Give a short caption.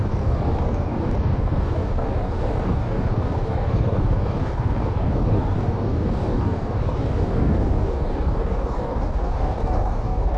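Motorcycle riding at road speed: steady wind rush over the helmet-mounted microphone, with the engine running beneath it.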